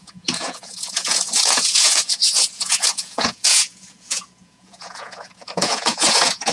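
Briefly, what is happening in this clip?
Foil trading card packs being torn open and crinkled by hand: a run of crackly tearing and rustling bursts with short pauses between them.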